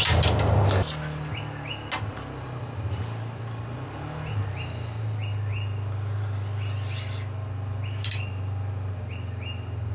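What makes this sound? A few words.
recurve bow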